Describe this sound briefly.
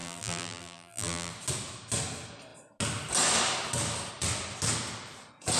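Several basketballs bouncing on a hard floor in quick, irregular thuds, overlapping as more than one player dribbles and shoots, each bounce echoing in a large bare-walled room.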